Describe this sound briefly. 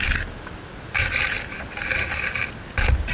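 Water sloshing around a landing net as it is worked in reservoir water from a boat, with a few dull knocks.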